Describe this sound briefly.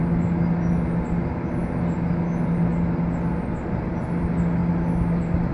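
Very Large Array radio telescope dish's drive equipment humming as the antenna slowly moves into position: a steady electric hum with one strong low tone and several higher ones over a mechanical whir.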